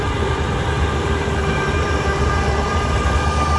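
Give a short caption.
Kubota M6040SU tractor diesel engines running steadily under load as the tractors work through deep paddy mud.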